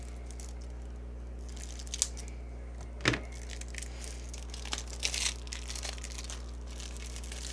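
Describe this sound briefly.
Trading-card deck packaging being torn open and crinkled by hand, with a few sharp clicks and snaps.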